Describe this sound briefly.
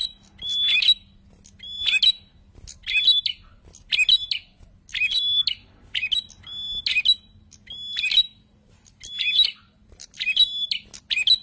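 Caged prenjak kepala merah calling noisily and without let-up.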